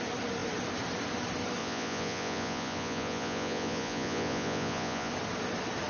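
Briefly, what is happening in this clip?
Steady loud drone of machinery in a meat-processing boning room: an even hiss with a constant hum under it.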